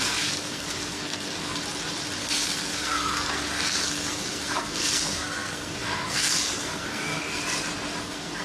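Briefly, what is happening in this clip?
Metal spoon stirring coconut milk and water in a nonstick wok.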